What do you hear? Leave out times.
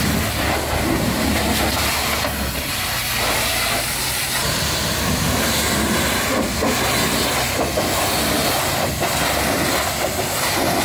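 High-pressure washer jet spraying water against a truck's cab and trailer: a steady, loud hiss with small irregular spatters as the spray moves over the metal.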